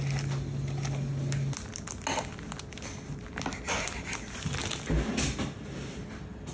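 Salad leaves and sliced vegetables rustling as hands pack them into glass food containers, with scattered light taps and one sharp click about two seconds in. A low steady hum stops about one and a half seconds in.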